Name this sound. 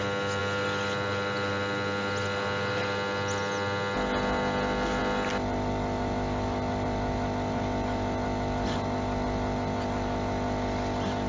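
plastic welder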